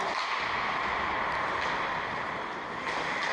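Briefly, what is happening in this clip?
Ice hockey game sound in an indoor rink: a steady rush of skates and hall noise.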